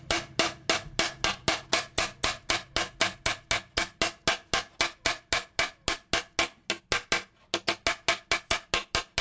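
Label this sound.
hammer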